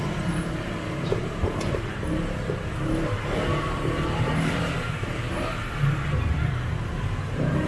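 Motorcycle engine running steadily at low riding speed, its pitch drifting up and down a little.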